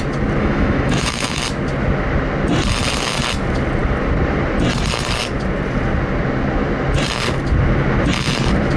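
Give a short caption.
Arc welding on a steel rake.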